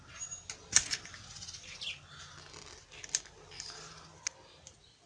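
A blade scraping and cutting the plastic insulation off a solid copper electrical wire: faint, scratchy scrapes with sharp clicks scattered through, the loudest about half a second in.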